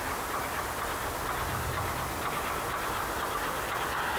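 Distant steam-hauled train approaching, heard faintly as a light, irregular ticking of about two or three clicks a second.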